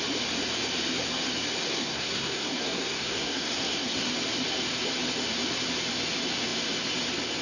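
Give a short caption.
Steady, unbroken rushing hiss of running aquarium equipment, with a faint high whine held through it.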